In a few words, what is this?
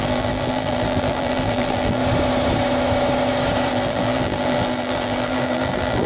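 excavator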